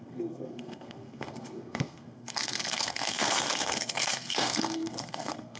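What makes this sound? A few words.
card pack wrapper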